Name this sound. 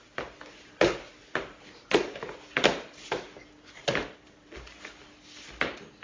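floor knocks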